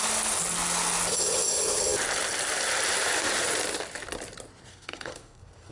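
Dark-roast coffee beans pouring from a paper bag into a KORKEN glass jar, a dense rattle against the glass. About three and a half seconds in it thins out to a few last beans clicking.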